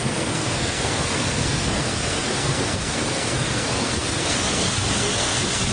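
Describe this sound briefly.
Steady rush of falling water from Tiger Falls, an even noise without break.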